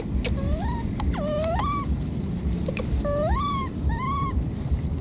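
Baby macaque calling: four short, high coo calls, each gliding up in pitch and levelling off, over a low steady rumble.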